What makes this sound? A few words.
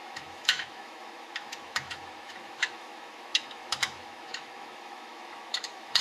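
hand tools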